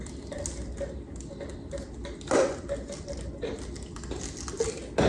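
A spoon working minced garlic out of a small jar over the pot: a sharp tap about two and a half seconds in, a few light ticks, and a short scraping rustle near the end.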